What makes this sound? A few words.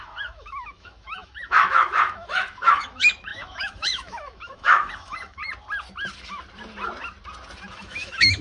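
puppies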